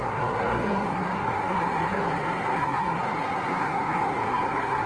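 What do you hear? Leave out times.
High-pressure drain jetter running steadily while its hose is worked through a grease-clogged drain line.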